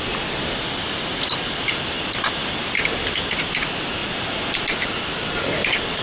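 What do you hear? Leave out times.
Computer keyboard typing: faint, scattered keystrokes, singly and in short runs.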